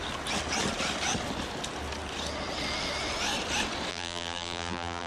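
Traxxas Maxx electric RC monster truck driving over rough trail ground, its motor whining and its chassis rattling. A low, steady rumble sits under it and drops out for a moment about half a second in.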